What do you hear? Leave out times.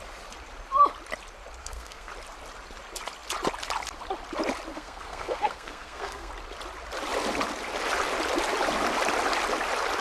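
Shallow stream water rushing over stones.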